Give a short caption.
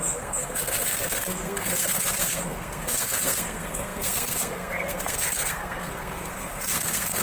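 Peeled apple being grated by hand on a metal box grater.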